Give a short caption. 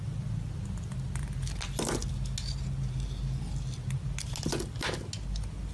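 Snap-off utility knife blade cutting into bars of soap.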